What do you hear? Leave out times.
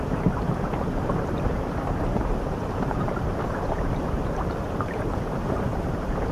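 Water from a handheld shower head spraying steadily onto a tiled wall and shower tray: an even rushing hiss of falling water with a low rumble underneath.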